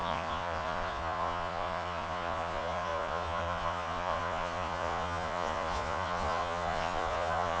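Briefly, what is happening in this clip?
Swimming-pool whirlpool bath bubbling and rushing steadily, its water churning without a break.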